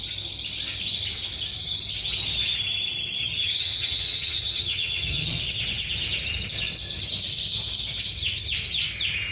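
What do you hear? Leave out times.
Cage finches singing without a break: long, rapid trills and twittering phrases.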